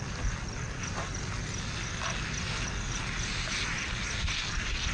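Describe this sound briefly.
Steel spoon stirring and scraping thick carrot halwa in a clay pot, with scattered clicks, over the steady, fast-pulsing chirp of crickets.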